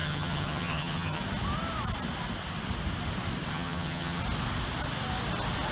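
Steady outdoor ambience: a continuous low rumble, with a faint steady high-pitched hum and a few faint short chirps over it.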